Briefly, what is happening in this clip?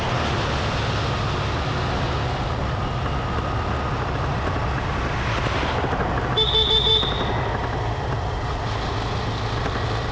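Steady low rumble of wind buffeting and road noise on a riding motorcycle, with the bike's engine running underneath.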